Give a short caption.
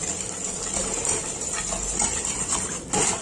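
Wire balloon whisk beating egg, sugar and oil in a glass bowl: a swishing with the wires clicking against the glass.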